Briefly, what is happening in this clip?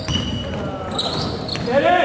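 Basketball game in a gym hall: shouting voices of players, coaches and spectators over a ball bouncing on the hardwood court.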